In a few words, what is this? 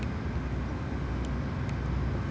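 outdoor rumble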